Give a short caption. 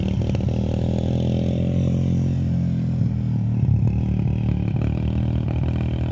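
Car engines working hard as they climb a steep hill.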